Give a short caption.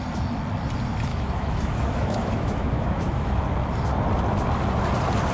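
Steady wind noise on the microphone: a low rumble under an even hiss.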